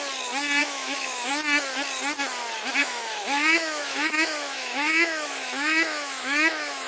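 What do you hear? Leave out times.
Small Shibaura brush cutter's petrol engine running under load while cutting grass with a circular blade.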